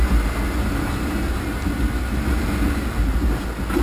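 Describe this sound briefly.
An off-road vehicle's engine running steadily as it drives over a rocky dirt trail, with low rumble and rattle from the rough ground.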